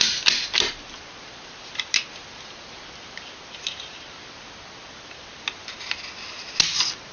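Mosin-Nagant rifle with a Timney trigger being dry-fired on a mechanical trigger-pull gauge: a few metallic clicks of the bolt being worked to cock it, faint ticks as the gauge takes up the pull, then near the end one sharp snap as the trigger breaks and the firing pin falls on an empty chamber.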